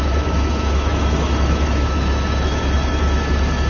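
Helicopter turbine engine and rotor running in flight, heard inside the cabin: a steady deep drone with a few faint high whining tones over it.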